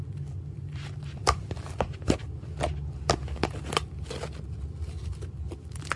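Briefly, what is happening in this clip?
Hands squishing and kneading white slime in a plastic bowl, with crackling and crunching as the crumbly mass is squeezed.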